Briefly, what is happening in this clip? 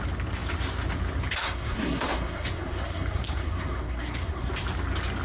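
A pot of cream stew simmering on a gas stove.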